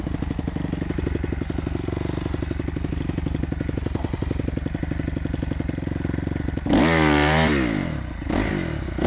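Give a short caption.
Honda CRF250R's single-cylinder four-stroke engine revving up and down as the throttle is worked on a rough trail.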